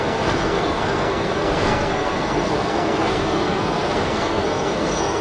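Steady rumble of a city bus heard from inside the cabin as it rolls along the street, with a few faint knocks.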